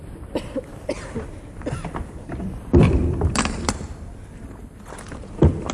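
Footsteps and scattered knocks of a performer moving across a stage and climbing onto a stack of prop boxes, with a sharp thump about two and a half seconds in and another about five seconds in.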